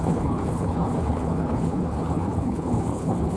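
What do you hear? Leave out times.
Tokyo Wan Ferry car ferry under way, its engines making a steady low drone over an even rush of wind and churning wake water.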